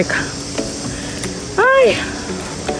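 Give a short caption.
A steady, high-pitched insect chorus in the background.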